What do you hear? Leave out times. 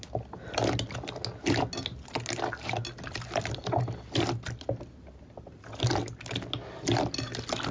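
Hands squeezing and kneading a large mass of glossy metallic slime: wet squelching with dense crackling pops from trapped air bubbles.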